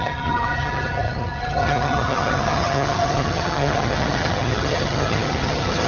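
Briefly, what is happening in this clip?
Road traffic.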